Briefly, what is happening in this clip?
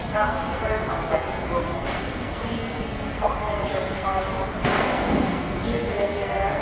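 Indistinct voices and chatter in a large terminal hall over a steady low background hum.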